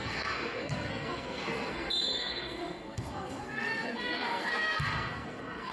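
Volleyball rally in a large gym: a few sharp hits of the ball, short high squeaks of sneakers on the hardwood floor, and voices carrying in the hall.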